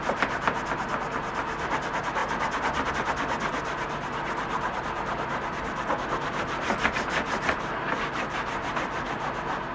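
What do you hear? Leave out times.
Cloth rubbing back and forth on a veg-tan leather belt strap, working in saddle butter conditioner.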